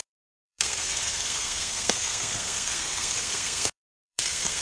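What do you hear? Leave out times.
Garden waterfall splashing onto rocks: a steady, even rushing hiss of falling water.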